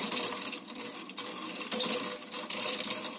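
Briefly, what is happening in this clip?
Metal ball rolling and rattling on the clear plate of a servo-tilted ball-and-plate balancer, mixed with the whir of the servo motors.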